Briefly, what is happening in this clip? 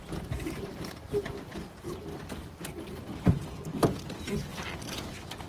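Hand crank winding the roof-lift mechanism of a 1988 Coleman Columbia pop-up camper: an irregular run of mechanical clicks and creaks as the roof rises.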